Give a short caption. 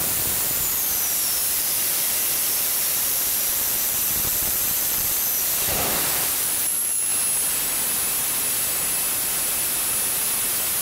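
Homemade turbojet engine running with a loud, steady rushing noise and a high turbine whine.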